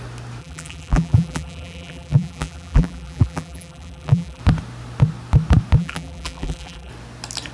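Keyboard keystrokes typing a short entry: about a dozen irregular clicks, over a low steady hum.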